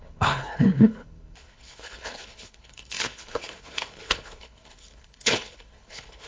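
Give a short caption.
Paper packing being unwrapped by hand: crinkling and tearing, in many short rustling strokes.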